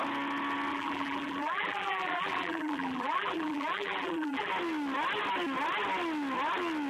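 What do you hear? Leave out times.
Sport motorcycle engine held at a steady high rev.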